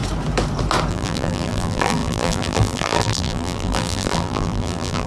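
A deck of tarot cards being shuffled by hand: irregular soft clicks and snaps of cards, with a quick flurry about two and a half seconds in.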